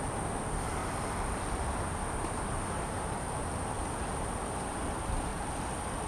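Steady outdoor city ambience: a low rumble of distant road traffic with a constant high-pitched tone above it.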